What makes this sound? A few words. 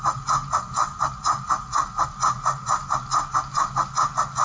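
model locomotive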